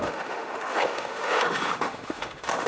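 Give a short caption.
Skateboard sounds across several short clips.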